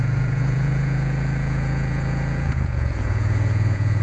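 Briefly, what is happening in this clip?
Triumph Bonneville T120 parallel-twin motorcycle engine under way, rising in pitch as it accelerates and dropping back at each gear change.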